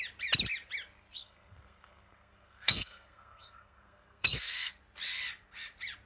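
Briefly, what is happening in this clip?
A parrot calling.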